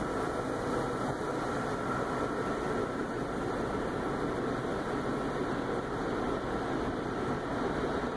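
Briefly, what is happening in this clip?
Automatic car wash heard from inside the car: a steady rushing noise of the wash equipment working on the car, with a faint steady hum.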